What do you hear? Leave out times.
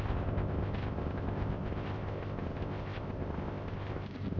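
Wind buffeting the microphone of a Harley-Davidson V-Rod cruising at road speed on a wet road. The bike's liquid-cooled V-twin runs steadily underneath.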